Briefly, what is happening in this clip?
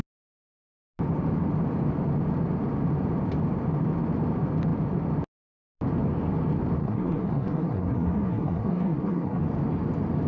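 Steady cabin roar of an Airbus A320 in flight, its jet engines and airflow heard from a window seat behind the wing.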